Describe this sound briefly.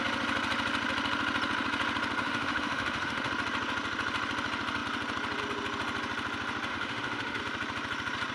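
Single-cylinder diesel engine of a Quick G1000 two-wheel hand tractor running steadily under load as it pulls a plough through a wet rice paddy.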